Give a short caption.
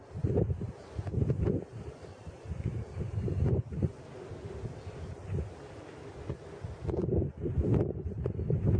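Wind buffeting a compact camera's built-in microphone in irregular low gusts.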